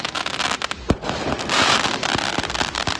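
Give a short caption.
Aerial fireworks firing one after another: many sharp bangs from shells launching and bursting, with continuous crackling between them that swells louder several times.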